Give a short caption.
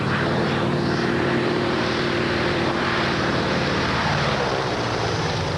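Propeller biplane's piston engine droning as it flies low overhead.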